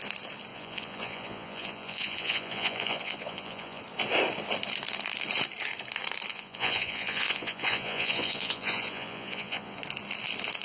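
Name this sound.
slime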